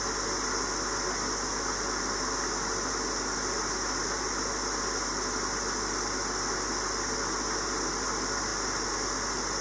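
Steady, unchanging hiss with a low hum underneath, with no distinct events.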